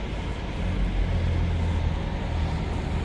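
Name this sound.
vehicle engine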